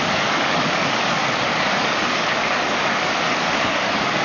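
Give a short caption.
Shallow river water running over rocks in light rapids, a steady rush of water.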